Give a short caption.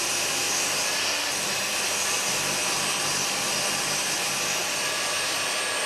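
Benchtop table saw running and ripping a strip of glued-up two-layer multiplex plywood along the fence.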